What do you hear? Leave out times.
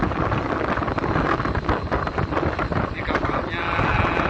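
Wind buffeting the phone microphone on the open deck of a moving ferry, over the steady rumble of the ship and the rush of the sea.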